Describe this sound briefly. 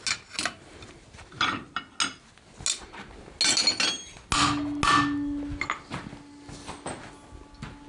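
Hand hammer blows and metal-on-metal clinks of blacksmithing on an anvil while a square steel bar is split with a hot chisel.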